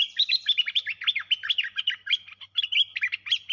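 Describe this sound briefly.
A caged songbird singing in long bouts of rapid, busy chirping and twittering.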